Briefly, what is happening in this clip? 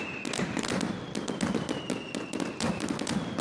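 Heavy aerial fireworks bursting close overhead in a continuous barrage of loud bangs and crackling.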